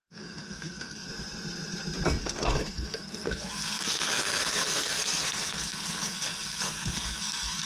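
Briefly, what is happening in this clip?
Mackerel and filefish sizzling as they fry in oil in a frying pan.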